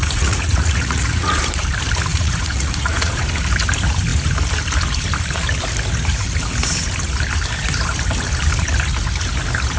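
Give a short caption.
Small woodland stream trickling softly and steadily.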